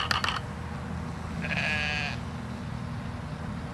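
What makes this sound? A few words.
sheep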